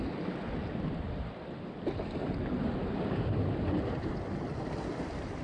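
Wind buffeting the microphone in gusts, over waves lapping against a rocky shoreline, with a single short click a little under two seconds in.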